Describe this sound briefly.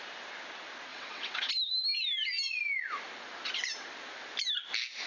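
Congo African grey parrot whistling.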